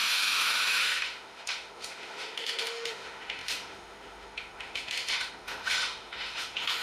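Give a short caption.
Compressed-air piston engine of a Lanard air pump racer toy car released.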